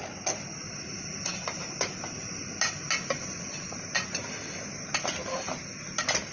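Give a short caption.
Metal spoon clinking and scraping against an aluminium pot while stirring pasta: irregular sharp clinks, a few much louder than the rest.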